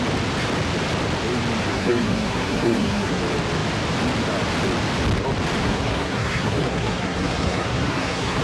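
Loud, steady hiss and static of a noisy recording, with a faint voice barely audible beneath it.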